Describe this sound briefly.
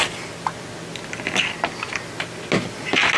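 Small handling noises of phone disassembly: a plastic pry pick scraping and tapping against a smartphone's frame and battery, with scattered light clicks.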